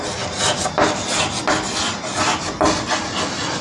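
Chalk writing on a blackboard: faint scratchy strokes with four sharp taps as the chalk strikes the board.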